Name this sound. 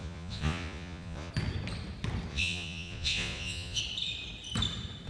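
basketball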